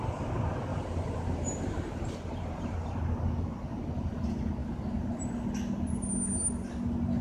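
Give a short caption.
Melbourne A-class tram passing close by at low speed: a steady rumble of wheels on the rails.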